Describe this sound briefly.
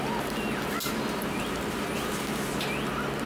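A few sharp clicks and knocks from cutting and pulling apart baked chicken bread on a plate.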